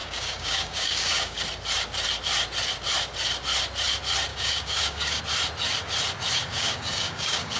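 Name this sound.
bucksaw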